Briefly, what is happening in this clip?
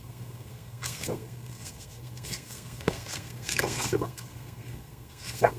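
Thick paper pages of a coloring book being turned and brushed flat by hand: faint, short rustles and slides, repeated many times over a low steady hum.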